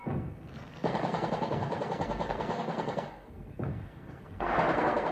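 Machine-gun fire in two long, rapid bursts: the first starts about half a second in and lasts about two seconds, and the second starts near the end and runs on.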